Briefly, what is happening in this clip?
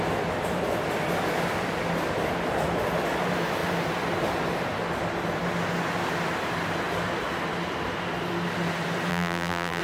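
Toronto TTC Line 1 subway train running at the station.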